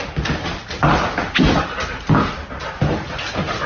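A dog and a person moving across a tile floor: soft steps and scuffs, with three clearer knocks about one second, one and a half seconds and just over two seconds in.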